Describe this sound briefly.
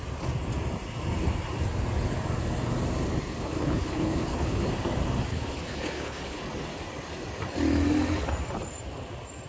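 A motorcycle ridden through dense city traffic: its engine running under the continuous noise of surrounding cars and motorbikes, swelling louder several times as it pulls away or vehicles pass close.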